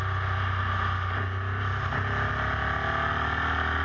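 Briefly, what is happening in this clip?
Formula Vee's air-cooled 1200 cc Volkswagen flat-four engine running hard under race load, heard from onboard the car. Late on.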